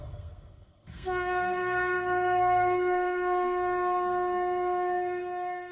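Conch shell (shankh) blown in one long steady note that starts a little over half a second in and holds for about five seconds.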